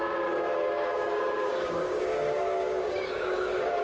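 Narrow-gauge steam locomotive's whistle blowing a long blast, several notes sounding together. The tones waver and blur about halfway through and come back steady near the end.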